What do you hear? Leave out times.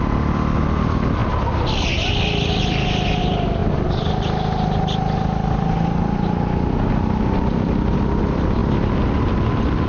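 Go-kart engine running hard, heard from on board.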